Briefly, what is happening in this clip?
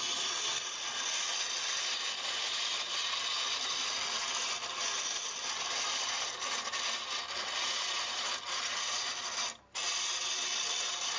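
Clockwork tin-plate toy train set running, the wound spring mechanism whirring and the little tin train rattling round its circular tin track.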